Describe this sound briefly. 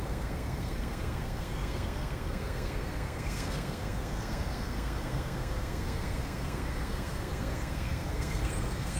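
Outdoor park ambience: a steady low rumble, with a few faint high bird chirps now and then.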